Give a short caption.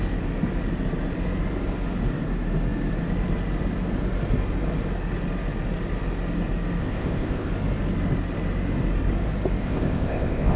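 Jeep Wrangler driving along a dirt trail: a steady engine drone under continuous tyre and road noise.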